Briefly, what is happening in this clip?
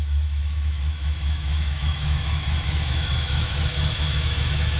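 1988 Mustang GT's 5.0 L small-block Ford V8, on a Holley Terminator fuel-injection kit with a Trick Flow cam, idling with a loud, uneven pulsing rumble. It is running before its dyno tune, and the owner says it is not yet right, timing included.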